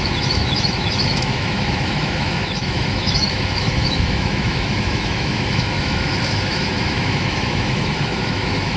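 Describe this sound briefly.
Steady low rumble of wind on the microphone, with faint high chirps now and then.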